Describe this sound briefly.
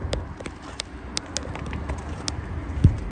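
Footsteps scuffing on a tarmac forecourt, with scattered light clicks and scrapes at an irregular pace.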